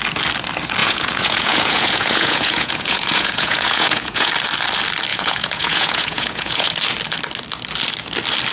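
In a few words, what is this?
plastic wrap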